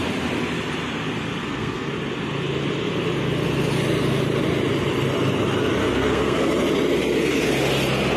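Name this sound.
road traffic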